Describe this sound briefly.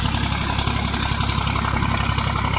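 IMT 549 DV tractor's diesel engine running steadily as it mows tall grass with a Vicon 165 rotary mower.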